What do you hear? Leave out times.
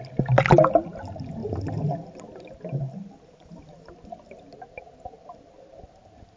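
Muffled underwater sound: faint scattered clicks over a faint steady hum.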